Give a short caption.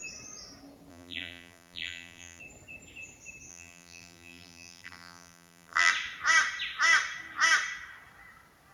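Forest birds in a winter dawn chorus.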